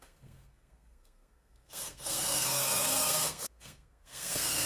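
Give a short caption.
The circular saw under a homemade table saw winds down.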